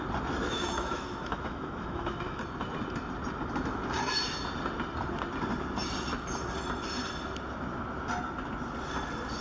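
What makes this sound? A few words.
train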